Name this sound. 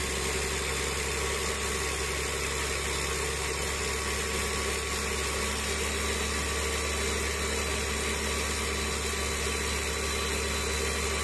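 diesel engine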